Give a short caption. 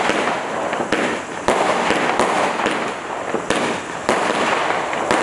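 Standard Fireworks Labyrinth single-ignition firework cake firing shot after shot in quick succession, with sharp reports and crackle.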